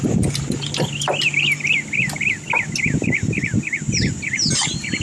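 African elephant feeding on grass, its trunk working among the stems: repeated rustles and soft thuds. A bird calls a quick run of chirps, about six a second, starting about half a second in and lasting about three seconds.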